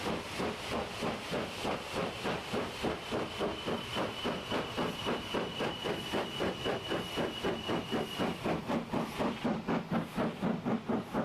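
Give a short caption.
GER Class Y14 0-6-0 steam locomotive running under steam tender-first.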